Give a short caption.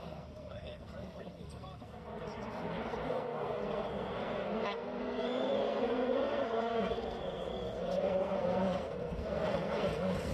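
A 2017 World Rally Car's turbocharged 1.6-litre four-cylinder engine revving hard past the spectators, its pitch climbing and dropping again and again as the driver accelerates and lifts.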